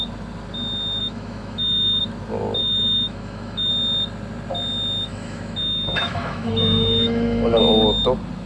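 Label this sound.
warning buzzer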